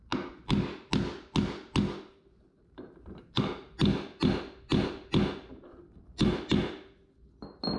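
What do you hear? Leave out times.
Hammer blows on metal, in quick runs of three to five strikes with short pauses, each strike leaving a brief ringing note. A part is being driven down into the rear differential's electromagnetic coupler assembly.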